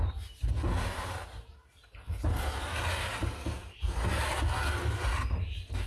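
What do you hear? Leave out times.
A small white board router shelf, holding a router and an ONU, is handled on a wooden tabletop: irregular rubbing and scraping as it slides and is tilted, with a few dull knocks.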